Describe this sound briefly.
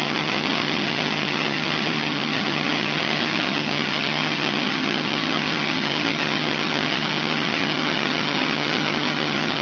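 Waterfall and rapids rushing: a loud, steady, unbroken noise of churning white water.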